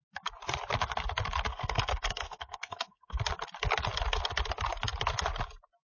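Fast typing on a computer keyboard: two quick runs of keystrokes with a short pause between them, then a single keystroke near the end.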